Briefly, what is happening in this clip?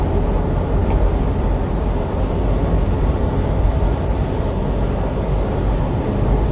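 Steady low road and engine rumble of a 1-ton refrigerated box truck cruising on an expressway, heard from inside the cab.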